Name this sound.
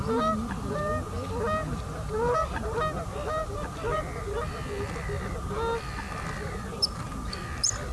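water birds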